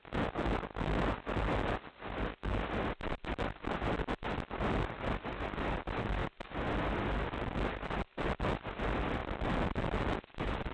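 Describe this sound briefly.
Wind buffeting the microphone of an RC sailboat's onboard camera: a loud, distorted rumble that cuts out briefly again and again.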